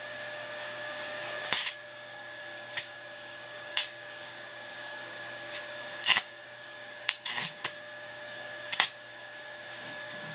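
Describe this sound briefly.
Scattered sharp metal knocks as steel parts of a motorcycle swing arm are tapped and fitted together, over a steady hum.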